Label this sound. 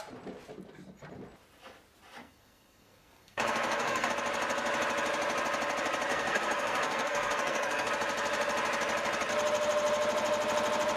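milling machine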